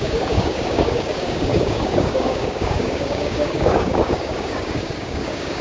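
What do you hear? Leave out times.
Steady rush of a waterfall's falling water, with wind buffeting the microphone in uneven low gusts.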